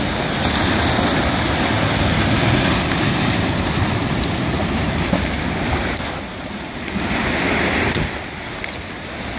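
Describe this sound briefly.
Yellowstone River ice going out in the spring breakup: broken ice and slush grinding and hissing past the bank, a steady rushing noise with a few brief lulls.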